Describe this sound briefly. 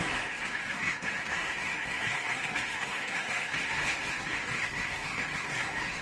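Motor-driven sugarcane mill (trapiche) running steadily, a continuous engine drone with a hissing, grinding noise over it.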